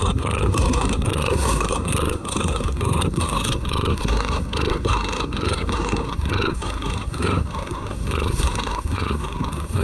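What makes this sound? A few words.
cat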